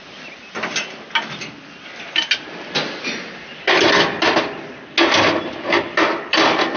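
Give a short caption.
Series of sharp metal clanks and knocks as tools and fittings are handled on a steel railcar platform.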